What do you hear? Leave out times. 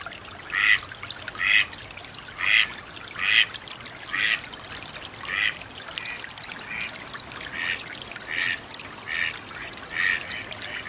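Mallard quacking in three bouts of evenly spaced quacks. The first is a run of about a dozen that starts loud and fades.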